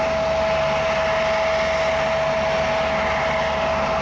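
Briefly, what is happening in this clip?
Turbine aircraft engines running steadily: a constant high whine over a low rumble.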